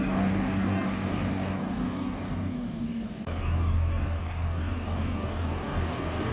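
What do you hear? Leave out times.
John Deere 4440 and 4050 tractors' six-cylinder diesel engines running steadily as the tractors drive along a gravel lane.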